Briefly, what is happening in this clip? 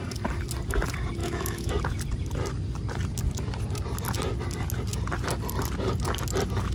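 German Shepherd walking on asphalt, its claws clicking on the pavement in a quick, uneven patter, with the dog panting.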